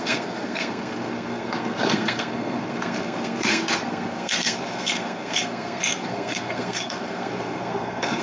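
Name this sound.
metal tray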